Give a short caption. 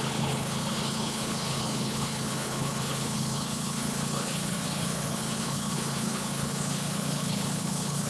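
Wood-Mizer LT15 Wide portable bandsaw sawmill cutting through a maple log, its engine running steadily under load as the blade saws off a board.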